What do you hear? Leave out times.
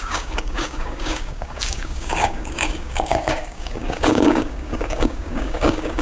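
Ice cubes coated in matcha powder being bitten and chewed close to the microphone: a steady run of crunching and crackling bites.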